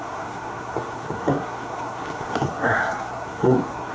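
Several light knocks and clicks of plastic filter fittings being handled against the aquarium glass, the loudest near the end, with a short squeak about three seconds in. A steady low hum runs underneath.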